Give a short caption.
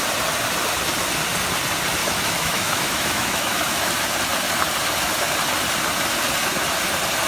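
Steady rushing of a mountain creek running close by: an even, unbroken water noise.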